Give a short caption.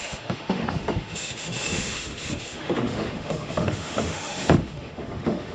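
Irregular mechanical clicks and knocks over wind and water noise on a boat.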